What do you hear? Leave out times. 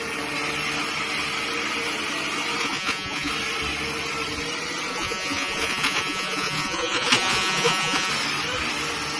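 Small quadcopter drone hovering, its propellers and motors making a steady whirring buzz.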